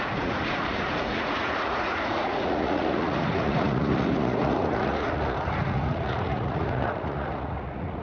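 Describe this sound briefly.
Grumman F-14A Tomcat's twin TF30 turbofan jet engines at full power as it takes off and climbs away.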